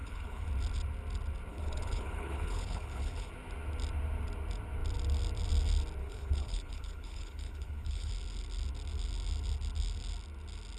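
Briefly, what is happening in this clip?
Cabin sound of a BMW E39 5 Series sedan on the move: a steady low engine and road rumble.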